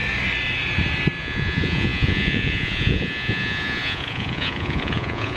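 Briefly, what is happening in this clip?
Rotary polisher with a wool pad running steadily with a high motor whine as it compounds the boat's gel coat.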